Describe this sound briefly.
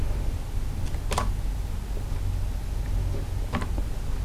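Computer keyboard being typed on slowly.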